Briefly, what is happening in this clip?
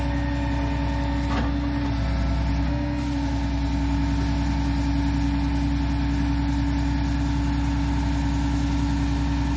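Heavy truck engine of a truck-mounted tie crane running steadily at idle, with a steady hum over the engine note, as its grapple lifts a bundle of railroad ties.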